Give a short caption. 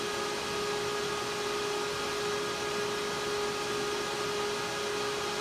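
Bitmain Antminer D3 X11 miner's cooling fans running steadily under full mining load, a constant loud rush of air with a steady whine, about 68–72 dB, mixed with other servers running in the background.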